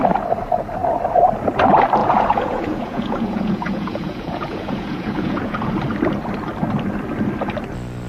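Water poured from a cup splashing and gurgling into a tank. It is loudest at the start and again about two seconds in, then dies away. A faint steady hum comes in near the end.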